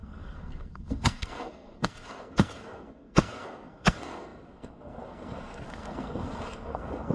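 A volley of five shotgun blasts in quick, irregular succession, each under a second apart, from duck hunters firing at ducks flying overhead.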